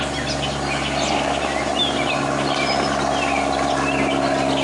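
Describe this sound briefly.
Hoofbeats of a quarter horse gelding under saddle on arena sand.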